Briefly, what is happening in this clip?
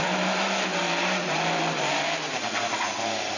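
Semi truck's diesel engine running hard under full load as it pulls a weight sled.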